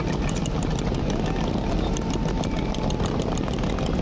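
City street ambience: a vehicle engine running steadily at idle, under a steady noise of the street with many small clicks and taps.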